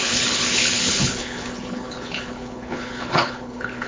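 Kitchen sink tap running in a steady stream, shut off about one and a half seconds in. After that come a few faint handling knocks.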